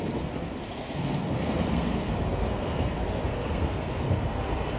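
Freight train of enclosed autorack cars rolling past, a steady rumble of wheels on rail with faint clicks now and then from the rail joints.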